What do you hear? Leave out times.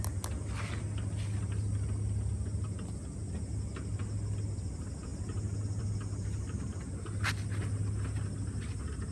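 A steady low outdoor rumble.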